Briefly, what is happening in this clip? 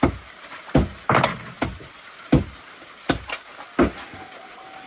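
Dishes being washed by hand.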